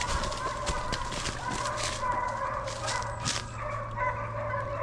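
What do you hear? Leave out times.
A pack of deer hounds baying together while running a trail, their cries overlapping. Footsteps crunch through dry leaves and brush.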